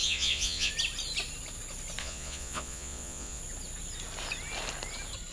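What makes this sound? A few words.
birds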